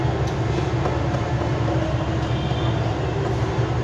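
A steady low mechanical hum with a few faint clicks.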